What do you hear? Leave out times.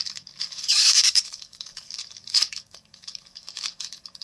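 Foil trading-card pack wrappers crinkling and tearing under the hands in a run of crackles.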